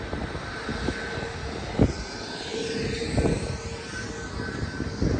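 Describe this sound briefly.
Aircraft engine noise at an airport.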